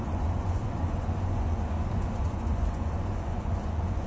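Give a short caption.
Turkish YHT high-speed train running through a tunnel, heard from inside its rear carriage: a loud, steady, deep rumble.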